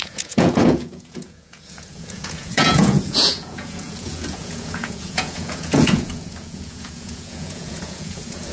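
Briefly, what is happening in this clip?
Split firewood being gathered and handled.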